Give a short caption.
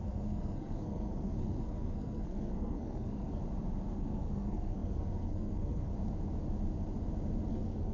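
A car driving at low speed: a steady rumble of engine and tyres on the road, heard from inside the car.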